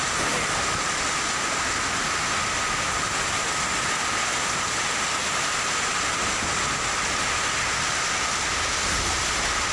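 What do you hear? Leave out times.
Heavy rain and gusting wind in a tropical rainstorm: a loud, steady roar of downpour, with a low, restless rumble of wind on the microphone.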